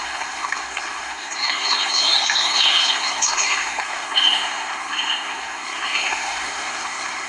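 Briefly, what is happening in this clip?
Songbird singing.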